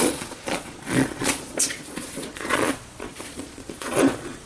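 Handling noise from a Louis Vuitton Palm Springs Mini monogram canvas backpack: a string of irregular rustles and light knocks as it is turned over in the hands.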